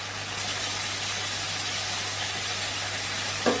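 Diced bottle gourd frying in a steel wok, a steady low sizzle with a constant low hum under it.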